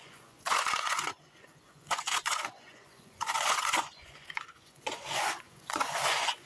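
Hands digging into and pressing dry sand: about seven separate gritty, crunchy swishes, each under a second long, with short pauses between them.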